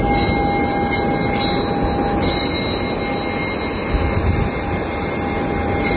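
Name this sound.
singing bowl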